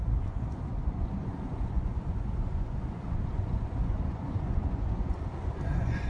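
Steady low road and engine rumble inside the cabin of a Jeep Grand Cherokee cruising at about 30 mph.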